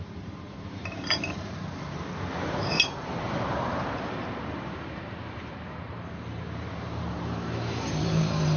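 Two short metallic clinks with a brief ring, about a second and a half apart, as steel pipe pieces knock against a steel angle iron and against each other while being laid in it end to end. A steady low hum and noise run under them throughout.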